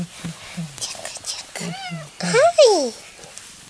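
A cat gives two short meows about two seconds in, each rising then falling in pitch, the second louder. Soft human chuckling comes before and between them.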